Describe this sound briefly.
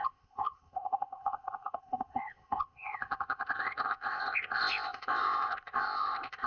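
A fowl clucking.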